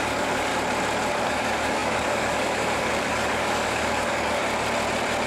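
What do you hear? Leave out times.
Four-wheel Rolligon's engine running steadily as the vehicle moves slowly.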